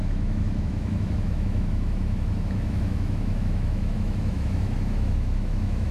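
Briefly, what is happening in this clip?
Steady low drone of the Great Lakes freighter Paul R. Tregurtha's diesel engines as the ship passes close by, with wind on the microphone.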